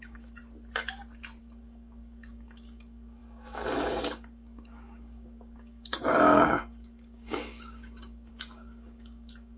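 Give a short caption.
Eating sounds from a man spooning soup out of a stainless steel bowl: chewing with small scattered clicks and clinks, and a few louder slurps.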